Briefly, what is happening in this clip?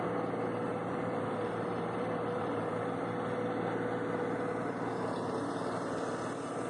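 International Harvester 1256 tractor's turbocharged six-cylinder diesel running steadily under load while pulling a disc chisel through the soil.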